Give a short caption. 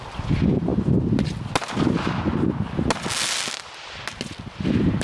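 Zeus Fireworks 'Mini Gods – Athena' barrage firing.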